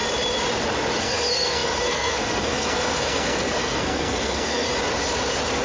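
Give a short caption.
Autorack freight cars rolling past at close range: a steady loud rumble and rattle of wheels on the rails, with short high-pitched wheel squeals coming and going.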